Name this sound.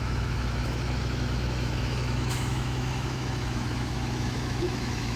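diesel engine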